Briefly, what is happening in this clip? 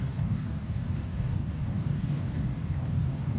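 Steady low background rumble, with a few faint short clicks.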